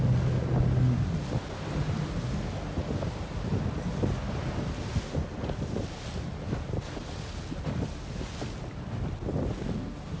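A small jet boat under power through river rapids: a steady engine drone, clearest in the first second, under the rushing of whitewater and heavy wind noise on the microphone.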